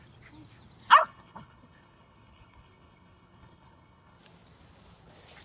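A Shetland sheepdog barks once, short and loud, a little under a second in.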